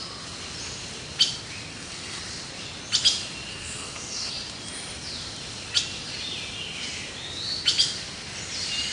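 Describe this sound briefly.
Wild birds chirping and calling.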